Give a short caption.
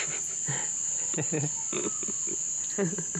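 Crickets trilling in a steady, continuous high tone.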